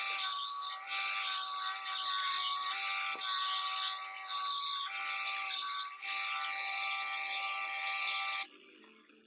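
Motor-driven belt grinder running with a steady whine while a steel knife blade is ground against the belt, the grinding hiss swelling and easing with each pass of the blade. The sound cuts off abruptly about eight and a half seconds in.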